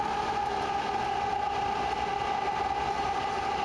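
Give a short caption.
BART train running through a tunnel, heard from inside the car: a loud, steady rush of track noise with a high whine of several tones that slowly drift lower.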